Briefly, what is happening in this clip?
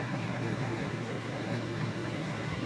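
Lincoln SA-200 Pipeliner engine-driven welder running steadily at idle.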